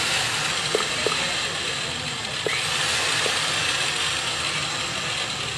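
Oxy-acetylene torch setup hissing steadily with gas flowing under regulator pressure, with a few faint squeaks or clicks about one to three and a half seconds in.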